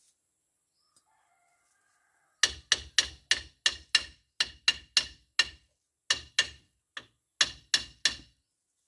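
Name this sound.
metal strikes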